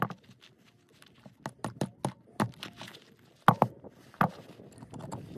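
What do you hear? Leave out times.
Claw hammer driving nails into small tree branches: quick runs of strikes.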